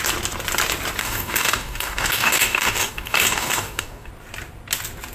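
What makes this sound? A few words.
plastic bag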